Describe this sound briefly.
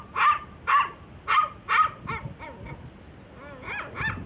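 Small puppy yapping at a larger dog. It opens with a wavering whine.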